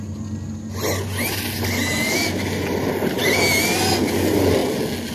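Electric RC monster truck driving on asphalt, its motor whining up and down in pitch on two bursts of throttle, about a second in and again around three seconds in, over tyre and drivetrain noise.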